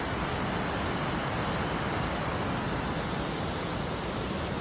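River rapids rushing over rocks: a steady, unbroken noise of fast white water.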